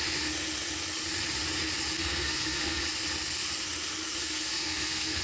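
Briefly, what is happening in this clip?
Kawasaki Versys 1000's inline-four engine pulling hard.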